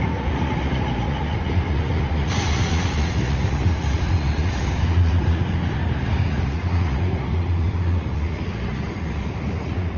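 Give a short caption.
Two Norfolk Southern GE C44-9W diesel locomotives passing.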